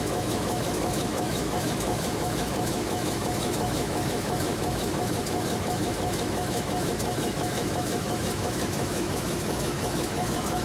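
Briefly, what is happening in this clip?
Wire-processing machinery running steadily as wire feeds through roller guides.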